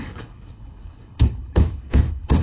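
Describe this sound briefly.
Hammer driving a barn staple into a block of wood: two light taps.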